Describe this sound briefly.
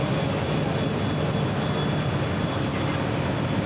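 Loud, steady jet-turbine roar of aircraft on an airport apron, with a thin steady whine running above it.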